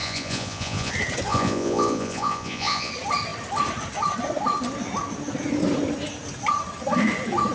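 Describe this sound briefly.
Domestic pigeons cooing softly as they feed, with a few bursts of wing flapping.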